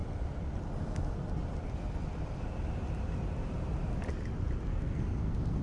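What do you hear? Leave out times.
Motorcycle riding at speed on an open road: a steady rush of wind over the microphone with the engine running underneath.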